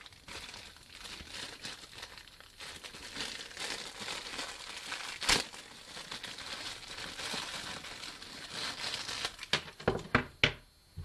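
Clear plastic packaging bag crinkling as it is handled and pulled off a pet slicker brush. There is a sharp click about five seconds in and a quick run of sharp clicks and knocks near the end.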